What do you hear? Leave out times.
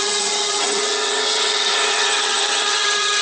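CNC router spindle running with a steady high whine while a pointed V-bit carves a star outline into a wooden cabinet door.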